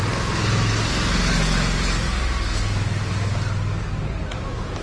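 A motorcycle engine passing close by in the street, its low hum and road hiss strong at first and easing off after about four seconds.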